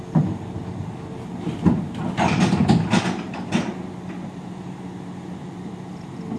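Volvo EC210 long-reach excavator's diesel engine running steadily while it is loaded onto a trailer, with loud metal clanks and knocks about half a second in and a rapid run of them between about one and a half and three and a half seconds in.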